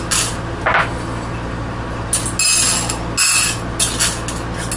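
Pinches of dry brown rice dropped into the cups of a metal muffin tin: several short rattles as the grains scatter and bounce on the metal, spaced about a second apart.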